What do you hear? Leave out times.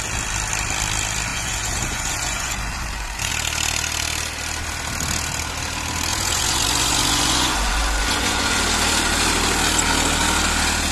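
Massey Ferguson tractor's diesel engine running steadily as it pulls a spring-tine cultivator through dry soil.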